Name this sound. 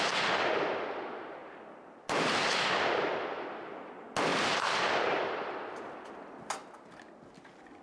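gunshot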